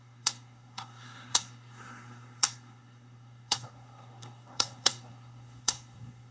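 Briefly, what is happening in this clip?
Gallagher M800 electric fence charger firing under a 500-ohm test load.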